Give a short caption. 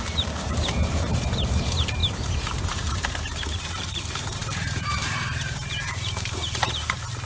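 Dozens of young ducklings peeping together, with many short high peeps overlapping throughout.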